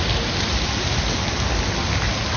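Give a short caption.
Water jets of the Monument aux Girondins fountain spraying and splashing into its basin, a steady hiss.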